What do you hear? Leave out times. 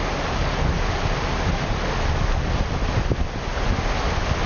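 Floodwater rushing across a submerged road, a loud steady rush of water mixed with wind buffeting the microphone.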